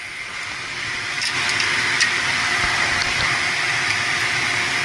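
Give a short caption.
Steady hum and hiss of boiler-room machinery running.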